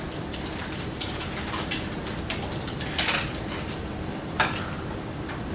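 Room tone with a faint steady hum and a few scattered small clicks and rustles, the most marked about three and four and a half seconds in.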